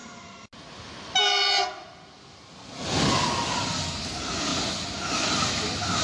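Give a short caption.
Red Stuttgart S-Bahn class 430 electric multiple unit passing, its electric traction motors whining in several tones that glide slowly downward.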